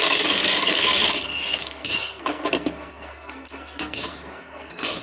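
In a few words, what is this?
sewing machine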